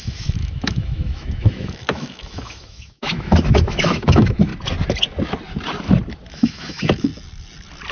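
Handling noise aboard a small fibreglass boat while a spinning reel is worked against a hooked fish: a run of knocks and thumps against the hull and deck, loudest in the middle. A faint steady high tone is heard near the start and again near the end.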